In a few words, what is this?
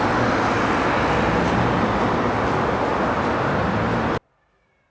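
vehicle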